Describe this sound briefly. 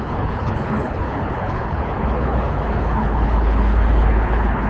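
Urban street ambience.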